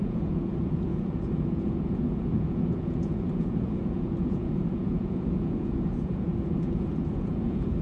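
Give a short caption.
Airbus A321's CFM56 turbofans at taxi power heard from inside the cabin over the wing: a steady low rumble with one held hum, and a few faint ticks.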